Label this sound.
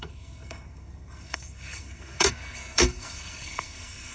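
armrest lid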